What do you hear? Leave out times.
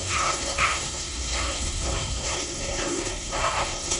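Food sizzling in a hot pan while a utensil stirs and knocks against the pan.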